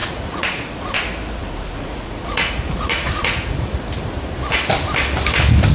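Airsoft guns firing single shots: about nine sharp cracks at uneven intervals, some followed by a brief ringing tail.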